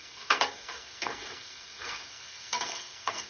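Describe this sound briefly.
Food sizzling on a Blackstone flat-top griddle, a steady hiss, with a handful of sharp scrapes and clicks of a metal spatula on the steel cooktop.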